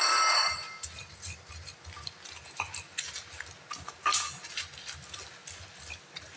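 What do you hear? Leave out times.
Stone pestle grinding chilies, shallots and garlic into a coarse paste in a stone mortar (cobek and ulekan): irregular scraping, clicking and knocking of stone on stone, with low repeated thuds from the strokes.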